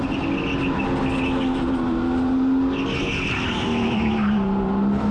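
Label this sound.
go-kart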